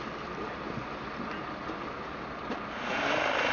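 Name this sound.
helicopter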